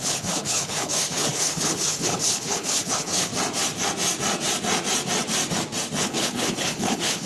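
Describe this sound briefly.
Hand saw cutting through gypsum board in quick back-and-forth strokes.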